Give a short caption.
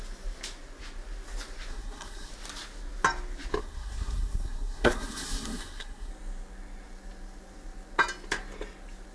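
Scattered clinks and taps of a utensil against containers, with a couple of short rustling hisses, as egg white protein powder is scooped into a container on a kitchen scale.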